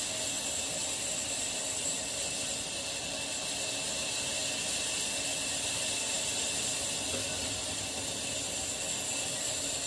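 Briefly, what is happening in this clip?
Wood-cutting band saw, driven by an old diesel engine, running steadily.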